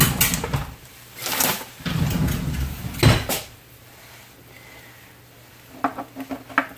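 Metal spoon scraping and knocking against a ceramic bowl while stirring a thick, starch-heavy shrimp paste, with one sharp clack about three seconds in; quieter stirring after that.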